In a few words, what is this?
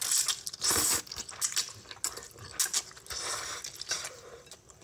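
noodle slurping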